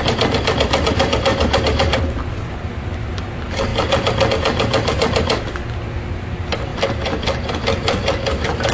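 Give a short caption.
Industrial sewing machine top-stitching through faux leather, running in three bursts of rapid, even stitching with short pauses between them.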